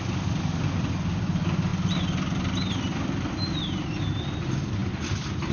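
Diesel engine of a container truck running close by, a steady low rumble. A few short high squeaks come through about two to four seconds in.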